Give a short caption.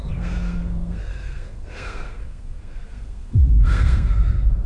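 Designed city-traffic soundscape: car horns honk over swelling street noise that builds to a screech.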